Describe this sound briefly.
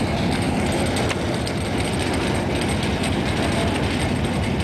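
EMD SW1 switcher locomotive's diesel engine idling steadily while the locomotive turns on a railway turntable, with low rumbling and irregular knocking from the turntable and rails.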